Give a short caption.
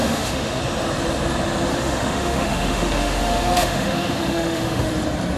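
Heavy engine running steadily.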